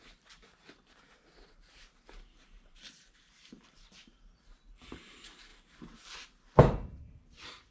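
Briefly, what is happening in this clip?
Small clicks and rattles of a long steel bolt being handled and pushed through the centre of a spool of 550 paracord.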